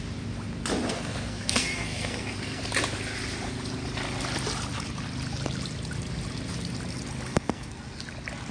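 A steady low mechanical hum, with a few brief splashes of macaques wading in shallow water about a half, one and a half and two and a half seconds in. A short high call slides down and then holds about one and a half seconds in, and a sharp click comes near the end.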